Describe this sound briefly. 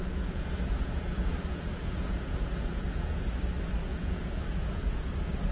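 Trane TAM9 air handler's variable-speed blower running at high speed, a steady low rush of air. It is working against high external static pressure from an undersized 20x20 media filter cabinet on a 4-ton system.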